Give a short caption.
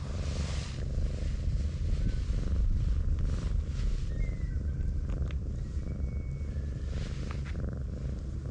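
Brown tabby cat purring steadily as it is stroked, a continuous low rumble.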